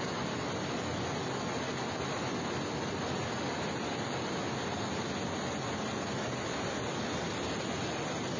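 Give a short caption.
Muddy floodwater of a swollen river rushing past, carrying cut logs downstream: a loud, steady, unbroken noise.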